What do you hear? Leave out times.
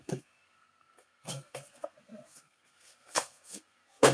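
Handling of a taped cardboard case.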